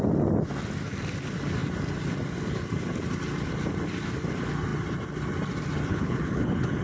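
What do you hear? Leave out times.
Wind rushing over the microphone of a motorbike riding along a rain-soaked road, with the running vehicle underneath.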